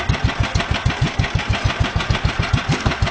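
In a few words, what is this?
boat engine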